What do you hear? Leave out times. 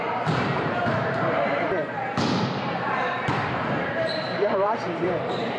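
A volleyball rally on a hardwood gym floor: the ball is struck again and again.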